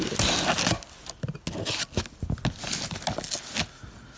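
Cardboard shipping box being handled and torn open: tearing and rustling of cardboard, with two loud rips in the first second, then softer scattered rustling.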